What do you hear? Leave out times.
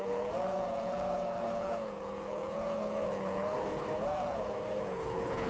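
Brushless motors and 6-inch props of an Armattan Rooster quadcopter, 2300 KV motors, whining in flight, heard from its onboard camera.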